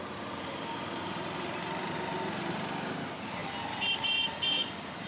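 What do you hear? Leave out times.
Auto-rickshaw engine running and road noise heard from inside the open rickshaw cab in city traffic.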